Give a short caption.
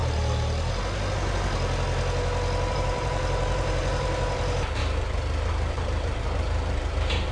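Farmall 504 tractor engine running steadily while its front loader is worked, a loud low drone with a whine over it that wavers up and down in pitch.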